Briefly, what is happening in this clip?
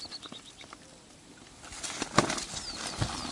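A bird calling with short, high, downward-slurred chirps in quick runs.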